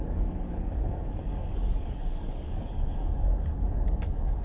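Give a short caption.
Cabin noise of a 2018 Subaru Forester driving: a steady low rumble of tyres and engine.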